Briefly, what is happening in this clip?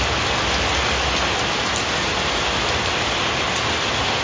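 Steady rain falling on puddled ground and leafy trees, an even hiss with scattered drop splashes.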